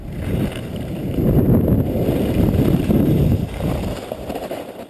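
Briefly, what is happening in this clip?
Wind buffeting the action camera's microphone during a fast ski descent.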